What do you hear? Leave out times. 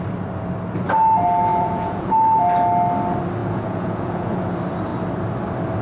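Door chime of an MTR M-Train car sounding as the doors open.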